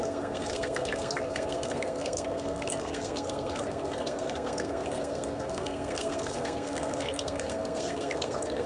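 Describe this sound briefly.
Pedicure water trickling and dripping steadily over a low, even hum, with faint scattered clicks from a metal nail tool cleaning under a big toenail.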